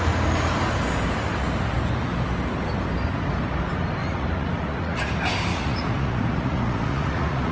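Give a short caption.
City street traffic: a steady wash of vehicle noise.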